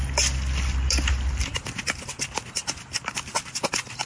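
Metal spoon clicking and scraping against a stainless steel mixing bowl as pieces of marinated pig's face are tossed, an irregular run of clicks. A low steady hum underneath stops about one and a half seconds in.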